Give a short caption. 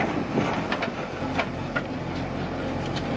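JCB 3DX backhoe loader's diesel engine running under load while its bucket scrapes through stony soil and tips it into a steel tractor trolley. Dirt and gravel clatter and pour into the trolley bed, with scattered sharp knocks.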